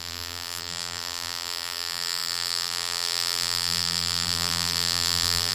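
Hubsan H502e quadcopter's motors and propellers whining steadily as it hovers low, growing louder over the first few seconds.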